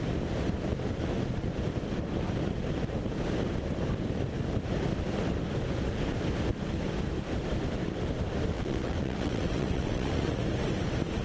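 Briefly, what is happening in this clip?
2006 Pantera 36 Survivor powerboat running at speed: a steady, loud rush of wind buffeting the microphone and water noise, with the engines droning underneath.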